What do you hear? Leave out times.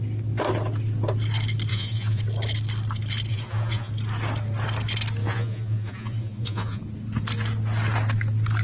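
Small plastic toy tractors pushed through loose, gritty dirt: scattered crunching and scraping of wheels and grit.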